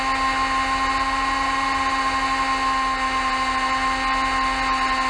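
Cessna 172 cockpit noise: the four-cylinder engine and propeller give a steady drone with hiss, holding one pitch and sagging slightly near the end.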